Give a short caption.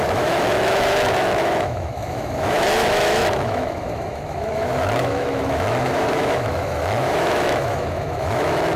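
Demolition derby truck's engine heard from inside the cab, revving hard, its pitch rising and falling over and over with brief drops between the revs.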